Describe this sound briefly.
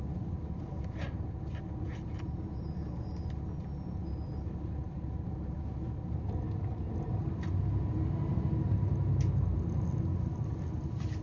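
Cummins ISL9 diesel engine of a NABI 40-foot transit bus, heard from inside the bus, running steadily with a low rumble.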